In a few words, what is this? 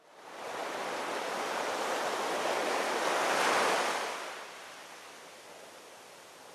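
ocean waves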